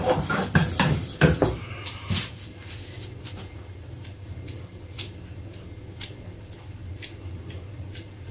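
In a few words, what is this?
chisel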